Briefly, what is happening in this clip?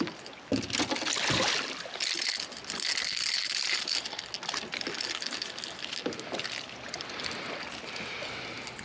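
Lake water lapping and sloshing against a fishing boat's hull, with scattered short knocks.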